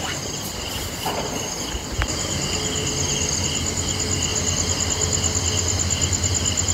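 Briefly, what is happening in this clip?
Crickets chirring at night.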